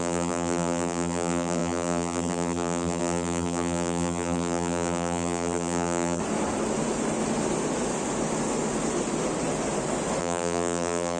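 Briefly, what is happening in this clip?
Richpeace computerized quilting machine running steadily: a continuous, even mechanical noise with a low hum that holds unchanged throughout.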